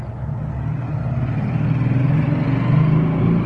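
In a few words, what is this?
vehicle engine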